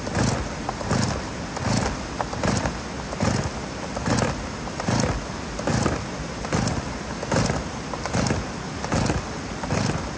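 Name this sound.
chainsaw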